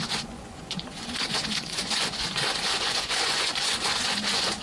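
Paper sandwich wrapper crinkling as a wrapped Subway sandwich is handled and bitten into: a dense run of rustles and crackles from about one and a half seconds in.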